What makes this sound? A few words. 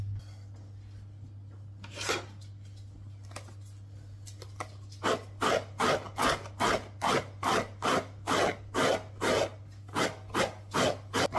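scraping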